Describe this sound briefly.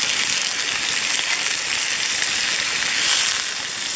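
A thick beef steak sizzling steadily in a forged iron frying pan as it sears in fat and melting butter, with occasional scrapes and taps of metal tongs against the pan.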